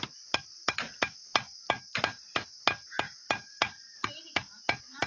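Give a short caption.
Iron sickle blade chopping a short split piece of bamboo against a wooden stump.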